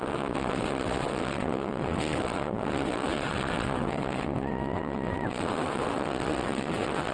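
Wind rushing over the camera microphone during a tandem parachute descent under an open canopy: a steady, loud rushing noise. A short steady tone lasting about a second sounds about halfway through.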